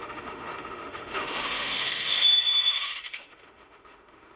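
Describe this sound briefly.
Bench drill press boring holes in a thin steel plate.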